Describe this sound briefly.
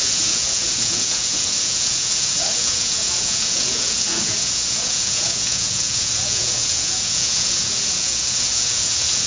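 Food sizzling steadily on a hot iron teppanyaki griddle.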